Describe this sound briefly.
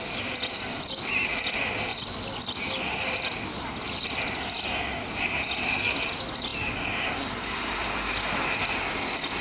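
White stork chicks giving drawn-out, bleating begging calls as they are fed on the nest, mostly in the first two-thirds.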